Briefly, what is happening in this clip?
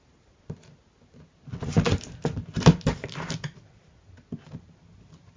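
Pocket knife slicing packing tape along the top of a cardboard box.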